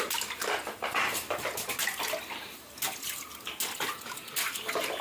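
Shallow water splashing in irregular little bursts as a small child wades and paddles about in a concrete pool.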